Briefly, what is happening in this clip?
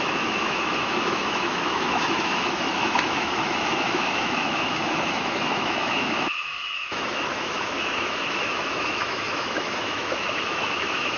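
Steady rush of stream water over rocks.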